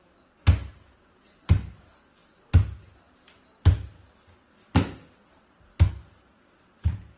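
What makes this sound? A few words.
percussion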